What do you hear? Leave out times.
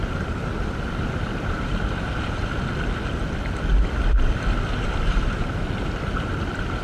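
Shallow river current rushing steadily around a wading angler.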